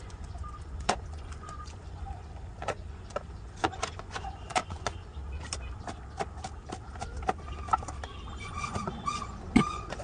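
Irregular sharp clicks and taps of kitchen food prep: kitchen scissors snipping, then a knife cutting on a chopping board near the end, over a low steady hum.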